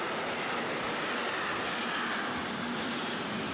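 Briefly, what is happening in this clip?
A train passing loudly.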